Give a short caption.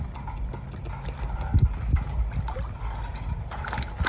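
A beaver shifting branches in its water tank: sticks knocking and water sloshing.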